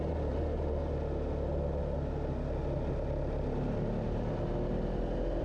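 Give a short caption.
Motorcycle engine running under way, holding a steady pitch.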